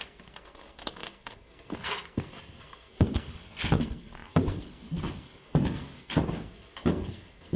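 Heavy banging on a wooden door: a few light knocks, then from about three seconds in a run of loud thuds, roughly two a second, each ringing briefly in the room.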